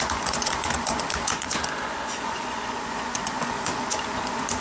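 Typing on a computer keyboard: a quick run of key clicks for about two seconds, a short pause, then more keystrokes near the end.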